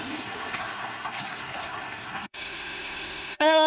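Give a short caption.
A toilet flushing.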